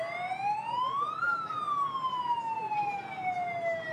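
Siren wailing through one slow cycle: its pitch climbs for about a second and a half, then falls slowly for the rest of the time, over a steady hubbub of a crowded hall.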